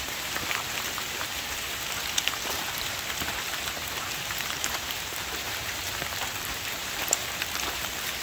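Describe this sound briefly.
Steady rain falling on trees and fallen leaves: an even hiss scattered with many sharp ticks of single drops.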